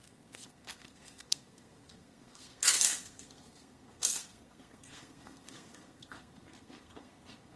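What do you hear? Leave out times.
Crinkly plastic snack wrapper being handled.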